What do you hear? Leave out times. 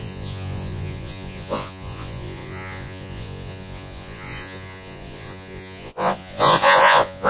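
A flock of domestic geese honking.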